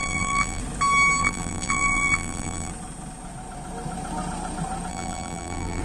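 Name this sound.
backup alarm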